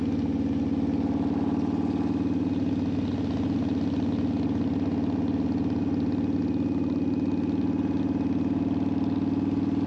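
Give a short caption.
Harley-Davidson V-Rod's 1131 cc water-cooled V-twin running steadily while the motorcycle cruises.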